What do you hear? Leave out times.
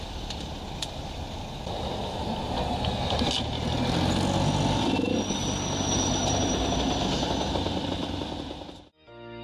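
Motorcycle engine running under steady wind and road noise on the rider's camera.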